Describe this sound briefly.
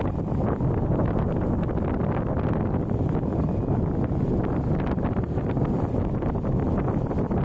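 Wind buffeting the built-in microphone of a chest-mounted camera on a moving motor scooter: a steady, loud low rush with the scooter's small engine humming underneath.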